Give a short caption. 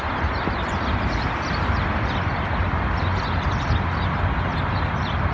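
Steady traffic noise from a busy multi-lane city road, a low rumble under an even hiss.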